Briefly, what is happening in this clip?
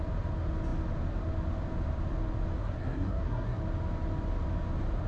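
Walt Disney World monorail cruising, heard from inside the cabin: a steady low rumble with a constant motor whine over it.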